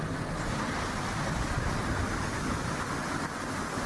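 Four-wheel drive driving through deep floodwater: a steady rush and slosh of water churned up around the vehicle, over a low rumble.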